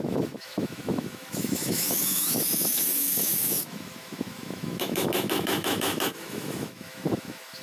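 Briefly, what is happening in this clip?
Cordless drill boring into a pine board.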